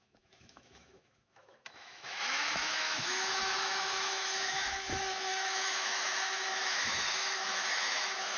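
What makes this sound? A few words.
electric drill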